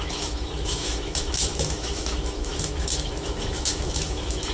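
Small wood fire crackling in a wood stove as it burns planer shavings and kindling: faint, irregular pops and crackles, the sharpest about one and a half seconds in.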